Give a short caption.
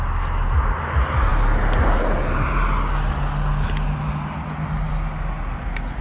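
Wind rumbling on a chest-mounted camera during a bicycle ride.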